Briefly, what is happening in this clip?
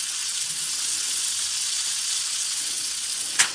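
Hands squeezing, stretching and pressing slime: a dense run of wet clicks and pops.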